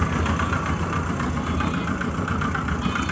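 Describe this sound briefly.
An engine running steadily.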